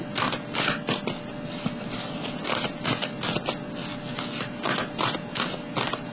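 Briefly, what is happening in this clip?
Tarot cards being shuffled by hand: irregular clusters of soft, crisp card snaps and flicks with short pauses between them.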